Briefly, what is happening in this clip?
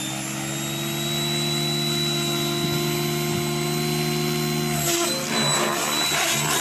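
Mikado Logo 600 electric RC helicopter spooling up on the ground: a steady motor and rotor whine that climbs slowly in pitch.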